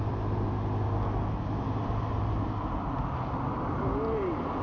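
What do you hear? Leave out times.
Honda Click 125i scooter engine running steadily at cruising speed.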